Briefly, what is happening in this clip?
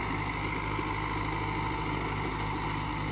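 Mitsubishi BD2 small crawler bulldozer's diesel engine running steadily as the machine drives and pushes dirt, with a few sharp knocks.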